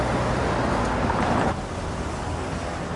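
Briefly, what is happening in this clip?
City street traffic: a city bus engine running close by amid passing cars.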